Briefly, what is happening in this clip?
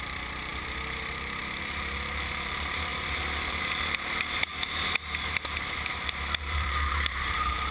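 Go-kart engine running hard at close range, its pitch rising and falling as the kart accelerates out of corners and eases off into them.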